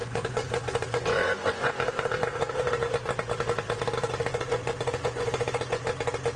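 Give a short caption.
Nissan 9.9 hp twin-cylinder two-stroke outboard running on a flushing stand.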